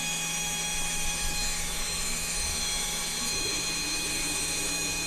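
Genmitsu 4040 Reno CNC router spindle running with a steady, not very loud electric whine and hum while its V-bit carves into a wood block.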